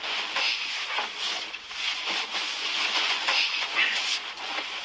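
Duvet and bedsheets rustling as someone climbs into bed and pulls the covers over herself, an uneven swishing of fabric.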